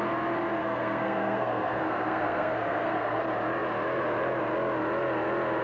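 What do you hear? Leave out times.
Modified pulling tractor's engine idling loudly with an uneven, wavering note.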